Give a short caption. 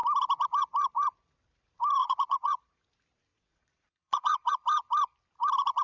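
Zebra dove calling: rapid strings of staccato cooing notes, each run of three or four phrases getting shorter.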